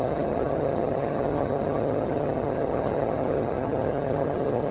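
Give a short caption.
Steady drone of a CSA PS28 Cruiser light aircraft's Rotax 912 four-cylinder engine and propeller in flight.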